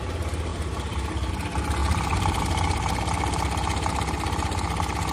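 PGO J-bubu 115/125 scooter's single-cylinder four-stroke engine idling with a loud abnormal rattle. The mechanic thinks it sounds much like a failed cam chain tensioner.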